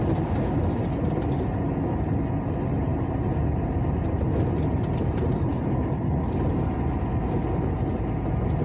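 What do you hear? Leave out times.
Truck being driven along a highway, its engine and road noise heard from inside the cab as a steady low rumble.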